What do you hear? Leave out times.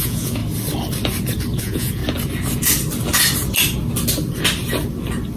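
Paper napkin rubbed and crumpled between the fingers as greasy hands are wiped, giving faint scattered crinkles and rustles over a low steady room hum.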